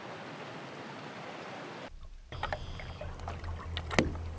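A steady even hiss of outdoor ambience. About two seconds in it switches to water sounds around a rowed boat's oar: a low steady hum with scattered sharp clicks and drips.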